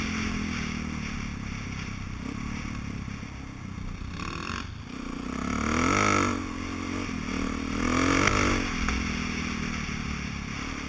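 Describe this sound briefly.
Suzuki DR-Z400's single-cylinder four-stroke engine running under way on a dirt track, picked up at the rider's helmet.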